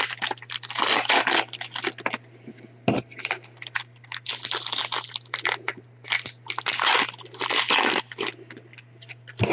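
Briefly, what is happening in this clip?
Foil wrapper of a Bowman Platinum baseball card pack crinkling and tearing open by hand, in repeated short rustling bursts, with cards being handled between them.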